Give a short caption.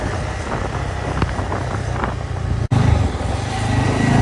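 Motorcycle engine running at low speed in slow, stop-and-go traffic, with wind and road noise.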